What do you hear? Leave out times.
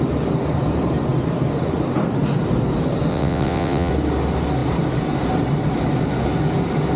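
Intamin rapid river ride raft travelling through a covered section: a steady mechanical rumble and hum from the ride.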